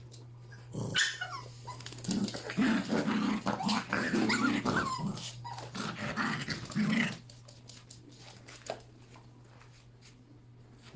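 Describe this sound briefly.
Yorkshire terriers play-fighting.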